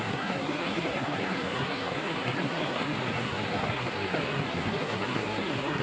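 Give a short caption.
Steady rush of river water running over and between rocks, an even unbroken noise.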